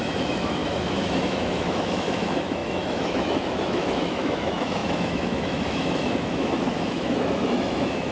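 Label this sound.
train horn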